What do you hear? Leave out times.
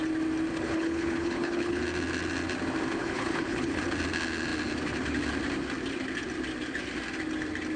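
Race truck's engine running hard under load.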